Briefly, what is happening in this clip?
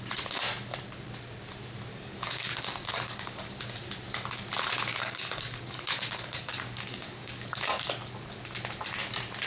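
Clear plastic bag of pipe tobacco being handled and opened by hand.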